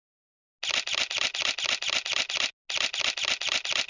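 Camera shutters clicking in rapid bursts, about eight clicks a second. They start just under a second in and pause briefly after about two and a half seconds.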